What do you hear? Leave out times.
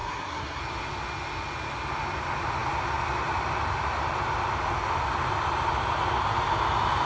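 Jet airliner engines.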